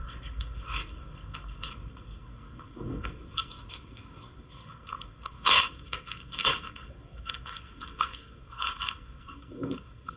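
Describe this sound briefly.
Scattered plastic clicks and knocks from a string trimmer's recoil starter being handled.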